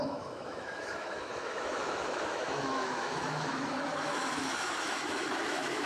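The Grizzly wooden roller coaster's train running along its track, a steady rumble that grows louder toward the end.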